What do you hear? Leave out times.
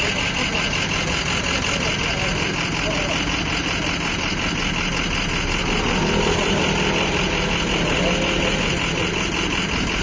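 People talking in the background over the steady sound of an idling vehicle engine, with voices rising more clearly at two points.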